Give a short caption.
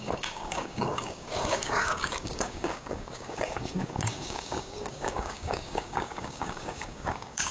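Close-miked chewing and crunching of fried chicken wings, with many short clicks scattered through it.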